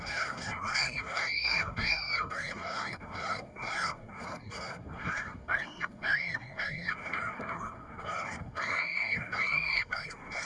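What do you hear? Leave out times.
A flock of ring-billed gulls calling together: many overlapping cries, one after another without pause.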